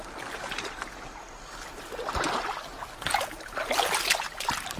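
Water splashing and dripping, with irregular light knocks; the splashing grows busier and louder in the second half.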